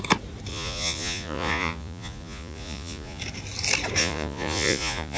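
Small craft scissors faintly snipping through white cardstock in short, scattered cuts, with light rustling of the card.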